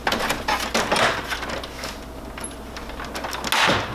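Plastic clicks and knocks from a Kyocera copier's document feeder being handled, with a sharp, louder click near the end as the feeder is lifted open.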